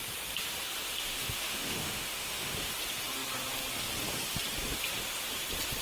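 Battered chicken pieces deep-frying in hot oil in an earthenware pot: a steady sizzle with a few sharp pops.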